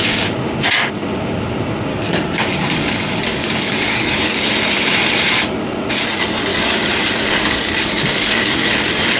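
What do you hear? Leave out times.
Stick (arc) welding on a steel tube frame.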